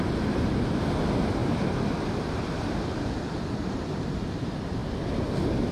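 Surf breaking and washing up a sandy beach, a steady rushing noise, with wind buffeting the microphone.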